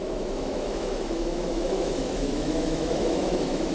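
A steady low rumbling noise with a faint drone in it, holding at an even level.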